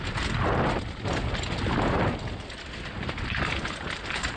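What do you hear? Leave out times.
Mountain bike descending a rough dirt trail: tyres on dirt and rocks and the bike rattling over bumps, in uneven surges with sharp knocks, with wind buffeting the microphone.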